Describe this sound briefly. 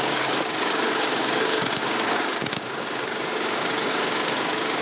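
Projection apparatus running with a steady mechanical noise and a faint hum.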